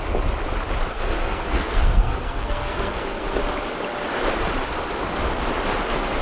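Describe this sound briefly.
Small wind-driven waves splashing and washing onto a pebble shore in repeated surges, with gusty wind rumbling on the microphone.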